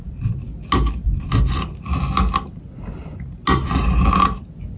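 Knife sawing through a smoked stuffed chicken wing, its blade scraping on a glass cutting board. There are two spells of strokes: a run of short ones about a second in, then a louder, longer stroke with a sharp start near the end.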